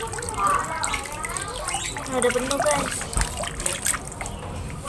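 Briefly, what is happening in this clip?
Water from a garden hose being fed into the tin-can boiler tube of a homemade pop-pop (otok-otok) boat and spilling out, trickling and dripping into a pond.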